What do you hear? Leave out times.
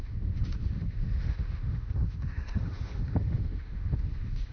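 Strong wind buffeting the microphone while a canoe is paddled through choppy water, with water splashing around the hull.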